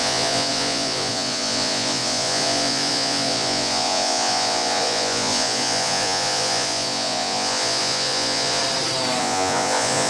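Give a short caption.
Vacuum cleaner running steadily, its nozzle worked over a Bengal cat's fur; the motor's whine wavers slowly up and down in pitch as the nozzle moves.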